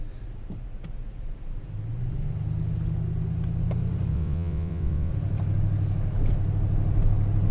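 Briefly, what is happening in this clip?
Car engine and road rumble while driving.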